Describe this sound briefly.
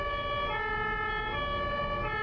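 German two-tone emergency-vehicle siren (Martinshorn) alternating steadily between a high and a low note, over the low rumble of the vehicle's engine and tyres on the road.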